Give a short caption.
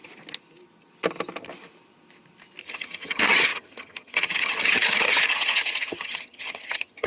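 Camera handling noise: a hand brushing and rustling against the paper and the camera as it is picked up and moved.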